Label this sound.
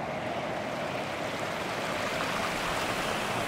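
stream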